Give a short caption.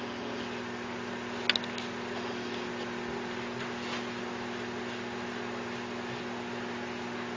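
Steady machine hum at a constant pitch.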